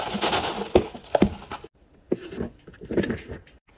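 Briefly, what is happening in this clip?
Powdered laundry detergent pouring into an empty stainless steel washer drum, hissing and pattering onto the metal.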